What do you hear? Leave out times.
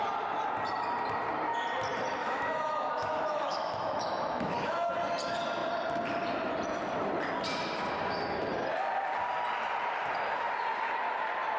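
Basketball game on a hardwood court: the ball bouncing repeatedly as players dribble, over continuous indistinct shouting and talk from players and spectators. Everything echoes in a large gym.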